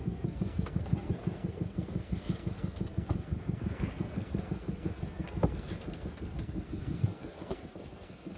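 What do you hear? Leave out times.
A sailing yacht's small inboard engine running at a steady idle, heard through the open engine hatch in the cockpit floor as a fast, even chugging.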